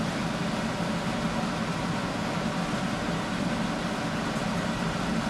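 Steady, even room noise: a constant hiss and hum with no distinct events.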